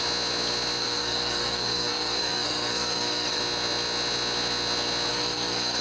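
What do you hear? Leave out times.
Steady electrical hum with a high whine.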